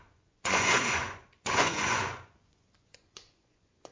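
Mixer grinder (mixie) with a stainless steel jar pulsed on soaked dals: its motor whirs in short bursts of about a second, the tail of one and then two more, before stopping. The short pulses grind the dal to a coarse paste. A few light clicks follow near the end as the steel jar is handled.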